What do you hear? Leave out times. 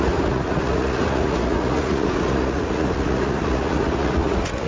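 Bus engine running at cruising speed with heavy tyre and road noise on a wet road, heard inside the cabin.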